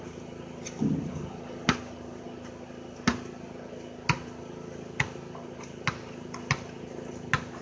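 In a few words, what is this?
basketball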